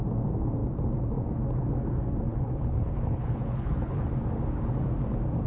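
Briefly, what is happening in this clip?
Steady wind and road rumble from an e-bike riding along, with a constant low hum underneath.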